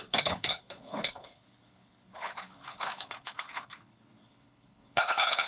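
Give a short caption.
Garlic and chili crackling quietly in olive oil in an aluminium frying pan, with scattered small pops and ticks.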